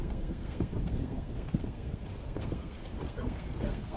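Outdoor crowd ambience: wind rumbling on the microphone, footsteps on the wooden pier deck, and the indistinct chatter of passers-by.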